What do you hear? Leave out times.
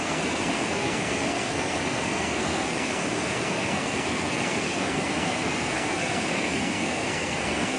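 Waterfall pouring into a rocky plunge pool and rushing off as a fast stream: a steady, unbroken roar of water.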